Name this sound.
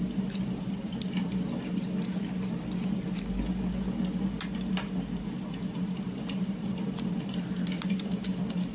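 pen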